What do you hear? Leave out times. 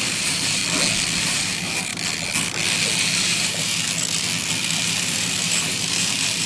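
A heavy conventional fishing reel being cranked steadily, ratcheting as a snagged paddlefish is reeled in, over the steady hum of the boat's outboard motor.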